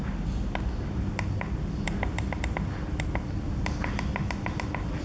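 Push buttons on an electric-bike LCD display being pressed repeatedly: a dozen or so short clicks, mostly in two quick runs of about six presses each, the second near the end.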